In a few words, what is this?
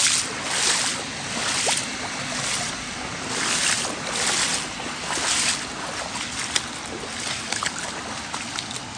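footsteps in water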